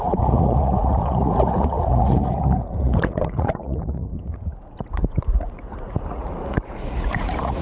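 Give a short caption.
Underwater sound through an action camera's waterproof housing: a steady, muffled rush of moving water with bubbles and knocks against the housing.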